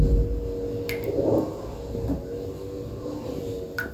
Sound effects > Other
Water drops
23s water dripping sound
dripping, water, drop